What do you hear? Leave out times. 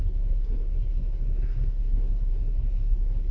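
Car engine idling with a steady low rumble, heard from inside the stationary car's cabin.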